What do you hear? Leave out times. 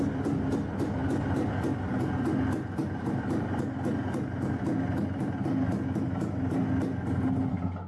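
2005 Yamaha Blaster YFS200's air-cooled 200cc single-cylinder two-stroke engine, freshly rebuilt, idling steadily through an FMF Powercore 2 exhaust with an even popping beat.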